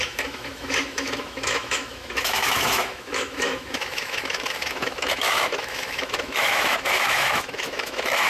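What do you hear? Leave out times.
Bench drill press running with a Forstner bit boring into a wooden block, the cutting noise swelling and easing as the bit is fed in and lifted.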